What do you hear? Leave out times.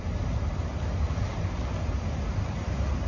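Storm wind blowing hard and steadily, buffeting the microphone with a deep rumble.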